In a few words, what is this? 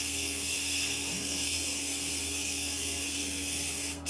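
yo-yo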